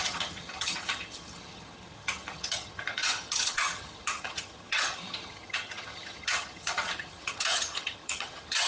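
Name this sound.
torque wrench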